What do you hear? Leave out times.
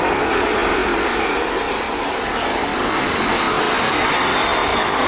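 Jet airliner on landing approach, its engines making a steady rushing noise.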